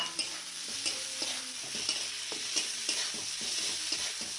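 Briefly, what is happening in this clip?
Chopped onion and green capsicum sizzling in hot oil in a kadhai while a metal spatula stirs them. A steady frying hiss runs throughout.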